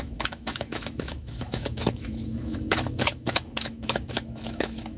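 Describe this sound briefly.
A deck of tarot cards being shuffled in the hands: a rapid, irregular patter of card clicks that comes in runs with a few short pauses between them.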